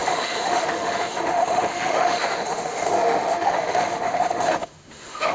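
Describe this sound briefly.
Plastic wheels of a toy jeep rolling and scraping along concrete as it is pushed by hand.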